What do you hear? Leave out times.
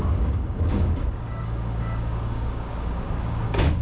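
Steady low hum of an Enshu Railway 2000-series electric train, heard from inside the front car.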